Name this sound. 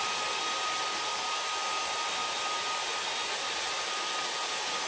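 hair dryer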